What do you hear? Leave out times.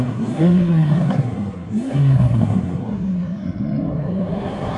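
A high-performance car engine idling with a fast, even exhaust pulse. After a sudden change.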